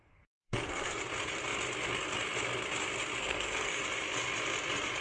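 Electric countertop blender running steadily at speed, blending a wet mix of onions, tomatoes, yogurt and spices into a gravy paste. It starts abruptly about half a second in.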